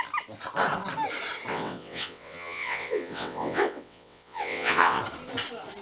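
A Staffordshire bull terrier yipping and whining: a quick run of short high yips at the start, then scattered whines and yaps.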